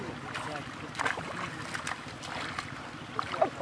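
Pond water sloshing and splashing around men wading and hauling a seine net through the shallows, with a few short splashes.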